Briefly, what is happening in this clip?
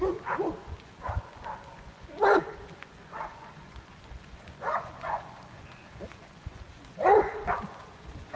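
Greater Swiss Mountain Dog barking while herding sheep: quick runs of short barks.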